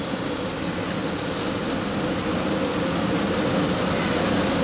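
Fish gravy in a thin kadai over a high gas flame, sizzling and hissing as coconut milk is poured in, with a steady hum beneath that grows slightly louder; a short knock near the end.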